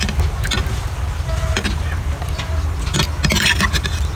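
Slotted metal skimmer clinking and scraping against an aluminium kadhai while boiled chicken pieces are scooped out of the water onto a plate: several sharp, scattered clicks and taps over a low steady hum.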